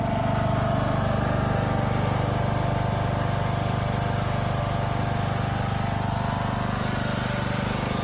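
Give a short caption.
Craftsman 20 hp lawn tractor engine running steadily at full throttle as the tractor drives along, with no hesitation.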